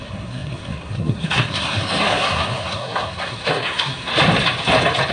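Coal pouring from a SANY excavator's bucket into the dump body of a six-wheel truck: a loud, rough rush that starts about one and a half seconds in and swells twice. Underneath, the excavator's diesel engine runs steadily.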